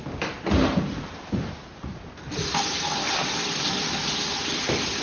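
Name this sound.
water tap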